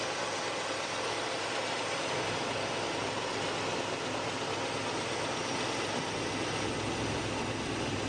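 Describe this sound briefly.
A 2004 Dodge Dakota's 3.7-liter V6 idling steadily, heard close up under the open hood.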